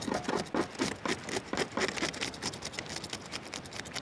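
Kitchen scissors' blade scraping the scales off a pearl spot (karimeen) fish: a quick, uneven run of short scrapes and ticks as the scales come away.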